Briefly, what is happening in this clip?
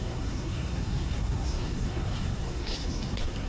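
Countryside ambience: a steady background hiss with scattered short bird chirps and a few sharp clicks.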